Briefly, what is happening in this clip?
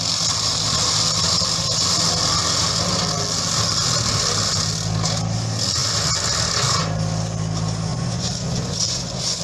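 JCB 8035 ZTS mini excavator's diesel engine running steadily under load while its hydraulic flail mulcher head spins and shreds brush and small saplings. A constant low hum with a bright hiss over it.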